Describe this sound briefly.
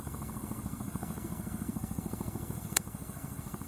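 Boeing CH-47 Chinook tandem-rotor helicopter approaching in flight: rapid, even rotor-blade beats over a steady low drone, slowly growing louder as it nears.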